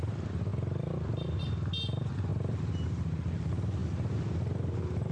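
Motorcycle engine running at low speed, heard up close from the rider's own bike, with a steady rapid low pulsing.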